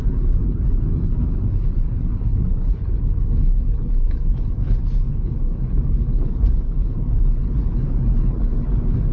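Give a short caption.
Steady road and tyre rumble of a car driving at speed, heard from inside the cabin, with a faint hum that slowly wavers up and down in pitch.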